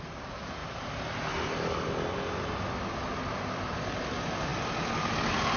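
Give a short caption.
Road traffic with heavy trucks and cars passing close by: a continuous rumble of diesel engines and tyres.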